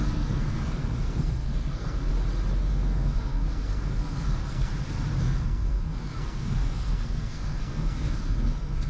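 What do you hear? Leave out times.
A car driving on wet city streets, heard from inside the cabin: a steady low engine and road rumble with a hiss from the tyres that swells and fades now and then.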